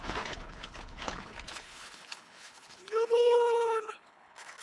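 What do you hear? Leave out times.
Rustling of thin tent fabric and scraping of fibreglass tent poles as they are worked into the sleeves, broken by short high-pitched wordless exclamations of strain.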